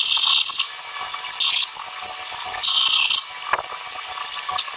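Ratchet wrench clicking in three quick runs, with pauses between, as a bolt on a ceiling projector mount is tightened.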